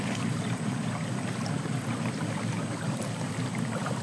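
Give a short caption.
Small boat moving slowly along a river, its motor giving a steady low rumble, with a thin steady high-pitched tone above it.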